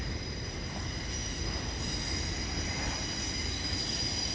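Freight train cars rolling past, a low steady rumble with a thin high-pitched wheel squeal held over it, typical of steel wheel flanges grinding on the rail in a sharp curve.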